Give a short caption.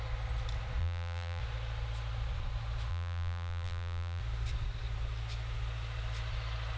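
John Deere four-cylinder turbodiesel engine driving a 1200 gpm irrigation pump at 40–45 psi for a center pivot, heard from nearly a quarter mile away as a steady low drone.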